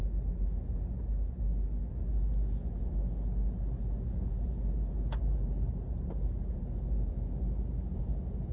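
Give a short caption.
Inside the cab of a 2018 Toyota 4Runner driving fast on a dirt road: a steady low rumble of tyres and drivetrain, with scattered sharp ticks.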